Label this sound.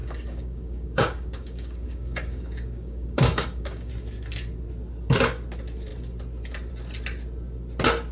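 ice cubes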